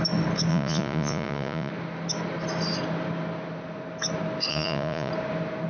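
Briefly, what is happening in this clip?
A spoon tossing salad in a small bowl, with scattered light clinks and scrapes, over a steady low hum of kitchen equipment.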